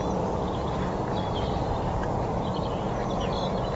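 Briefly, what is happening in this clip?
Scattered small bird chirps over a steady low background rumble.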